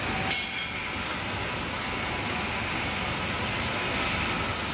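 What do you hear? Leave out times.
Steady din of a pig farrowing barn: a loud, even rumble and hiss with a faint high whine, broken by about a dozen sharp knocks or clanks, some in quick pairs.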